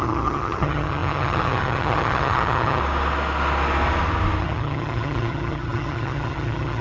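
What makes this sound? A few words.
backhoe engine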